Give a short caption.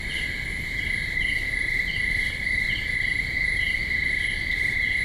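Night chorus of insects in tropical forest undergrowth: one caller holds a steady high trill, while another repeats short chirps at an even pace over it.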